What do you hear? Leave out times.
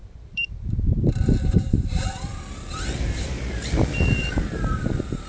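Multicopter's electric motors and propellers whining, their pitch sliding up and down as the motors change speed to hold position.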